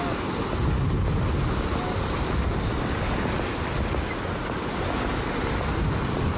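Sea waves breaking and washing up a sandy beach, with wind buffeting the microphone as a low rumble.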